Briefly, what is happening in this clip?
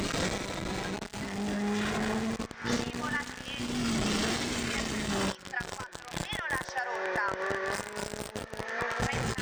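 Renault Clio Williams rally car's four-cylinder engine revving hard from inside the cabin, rising and falling in pitch through gear changes, with sharp lifts of the throttle between pulls.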